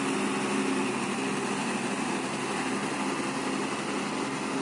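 Tractor diesel engines running steadily under load, pulling a loaded trolley through mud.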